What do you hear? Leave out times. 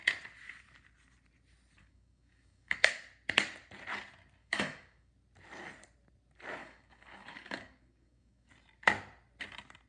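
Plastic DVD cases being handled, opened and shut: a string of sharp, irregular clicks and snaps with short rustles between them.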